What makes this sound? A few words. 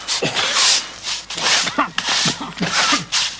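broom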